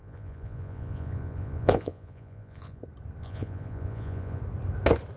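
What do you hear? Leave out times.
An axe striking and splitting firewood rounds on a chopping block.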